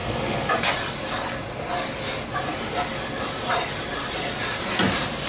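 Whisk stirring flour into melted butter in a nonstick frying pan to start a roux: soft scraping with a faint sizzle, and a couple of light knocks, one about half a second in and one near the end.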